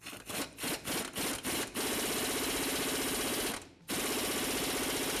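Impact wrench hammering on the lower rear-shock nut. A few short trigger blips come first, then two long runs of rapid hammering with a short break about four seconds in. The nut is not yet breaking loose.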